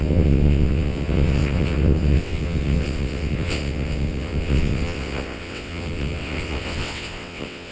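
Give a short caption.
Mountain bike ridden fast downhill over rough trail: tyres rolling and the bike rattling.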